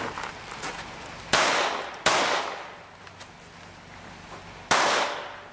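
Four handgun shots in two pairs, each with a trailing echo.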